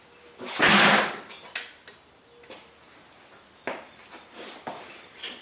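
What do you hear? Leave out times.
Scattered knocks and light metallic clanks of garage work.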